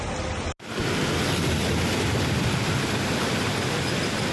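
Steady street sound in heavy rain, cut off sharply under a second in, then the loud, steady rush of fast-flowing floodwater pouring across a road.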